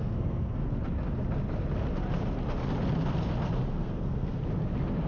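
Wind rushing over the camera and wheels rumbling on steel track as a Cobra's Curse spinning roller coaster car runs through its course, a steady loud noise heaviest in the low range.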